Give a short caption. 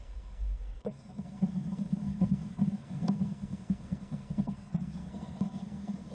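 Close handling sounds from fly tying at the vise.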